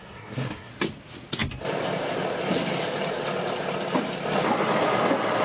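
A few knocks, then the diesel engine of a Chetra heavy bulldozer running loud and steady from about one and a half seconds in, growing louder again near the end.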